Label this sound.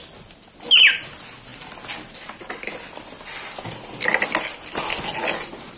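budgerigar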